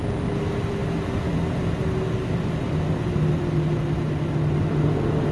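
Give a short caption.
Airliner cabin noise while the jet taxis: the steady rumble and hum of its jet engines at low power, heard from a window seat.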